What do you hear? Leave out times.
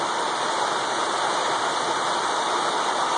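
Heavy hail and rain pelting down on pavement and parked cars: a loud, steady hiss with no letup.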